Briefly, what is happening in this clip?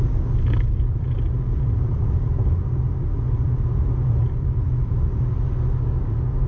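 Road and wind noise inside the cabin of a Tesla Model Y Long Range AWD slowing at motorway speed, from about 170 to 120 km/h: a steady, deep rumble of tyres and wind, with no engine sound.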